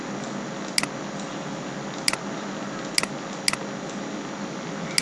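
Computer mouse button clicking six times, single sharp clicks at uneven intervals, over faint room hiss.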